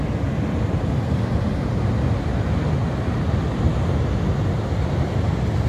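Sea surf washing steadily onto the shore, with wind rumbling on the microphone.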